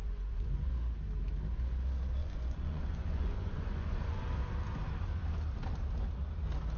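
BMW 2002's four-cylinder engine and road noise heard from inside the cabin while driving at traffic speed: a steady low rumble.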